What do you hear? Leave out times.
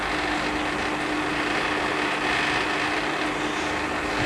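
Scissors cutting through printed fabric backed with ironed-on stiffening.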